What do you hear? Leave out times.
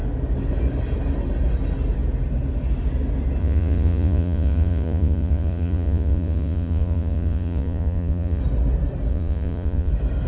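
Freight train rolling past at a level crossing, its hopper cars, boxcars and tank cars making a steady low rumble, heard from inside a car's cabin.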